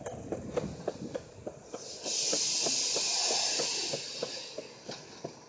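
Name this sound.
air brake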